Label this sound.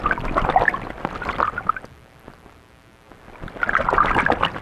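bird bathing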